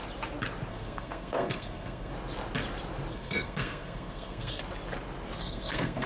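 A handful of sharp, irregular knocks and clacks from work on an old wooden gate, a second or so apart, the loudest about a second in.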